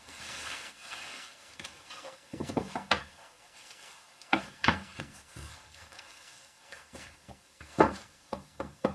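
Weathered wooden boards being handled on a wooden workbench: a soft scrape of wood sliding on wood, then three clusters of sharp wooden knocks about two and a half, four and a half and seven and a half seconds in, the last the loudest.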